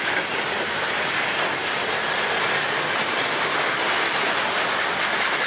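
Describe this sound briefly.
Freight wagons of a passing freight train rolling by close at speed, container flats and tank cars, their wheels on the rails making a steady, loud clatter.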